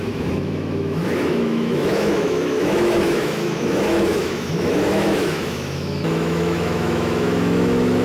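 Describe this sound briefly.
Nelson Racing Engines twin-turbo 427 V8 on an engine dyno.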